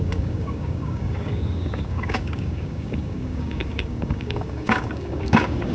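A few sharp clicks or knocks over a low, steady background. The loudest three come near the end, a little over half a second apart.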